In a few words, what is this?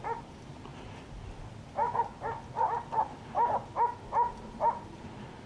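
dog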